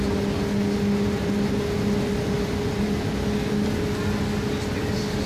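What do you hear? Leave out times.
Boeing 787's Rolls-Royce Trent 1000 engine heard from inside the cabin during start-up.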